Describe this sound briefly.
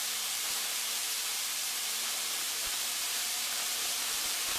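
Rushing wind and spray on a lifeboat RIB running at speed across open water, a steady loud hiss.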